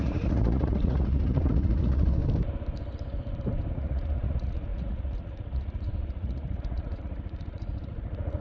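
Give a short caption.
Kawasaki KLR 650's single-cylinder engine running as the motorcycle rides along a dirt track, with wind buffeting the camera microphone.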